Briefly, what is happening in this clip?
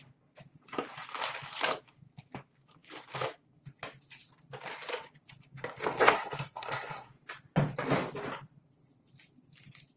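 Cardboard hobby box of Upper Deck SP Authentic hockey cards being opened and its card packs handled and torn open: irregular bursts of crinkling and tearing.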